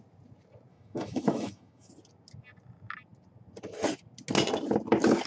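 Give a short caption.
A cardboard box being opened by hand: the lid and packaging scrape and rustle in several short, irregular bursts.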